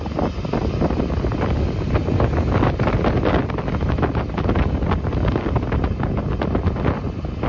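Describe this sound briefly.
Cat log skidder's diesel engine pulling a loaded boat trailer out of the surf, under wind buffeting the microphone and the wash of breaking waves.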